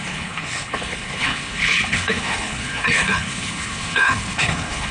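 Steel rear brake drum being slid onto the hub over new brake shoes, with metal scraping and a couple of sharp clinks near the end, over a steady low hum.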